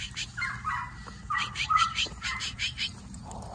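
Young border collie sheepdog whining, high and wavering, about half a second in and again around one and a half seconds in, over a quick run of crisp crunching footsteps on frozen ground.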